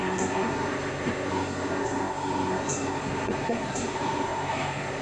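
A steady hum made of several held tones, with five short high chirps spread irregularly through it and a brief click about three and a half seconds in.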